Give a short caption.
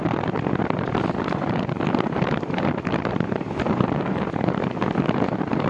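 Steady wind noise rushing over the microphone while riding a bicycle, with a few faint clicks.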